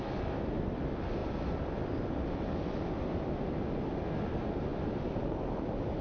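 Steady wind rushing over the camera's microphone at about 100 km/h on a Yamaha R15 V4 sport bike, with the single-cylinder engine running at a steady cruise underneath.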